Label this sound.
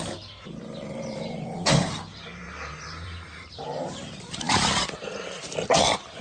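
wolf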